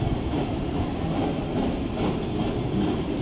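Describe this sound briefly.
Wheels of rolling suitcases rattling over a tiled floor, a steady rumbling clatter.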